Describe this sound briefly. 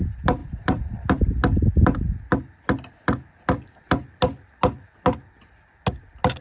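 A claw hammer tapping small nails into a thin wooden birdhouse kit.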